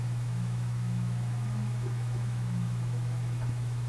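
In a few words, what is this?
hum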